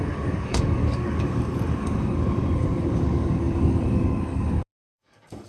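Steady low rumble of a motor vehicle running close by, with a single sharp click a little under a second in. The sound stops abruptly about five seconds in.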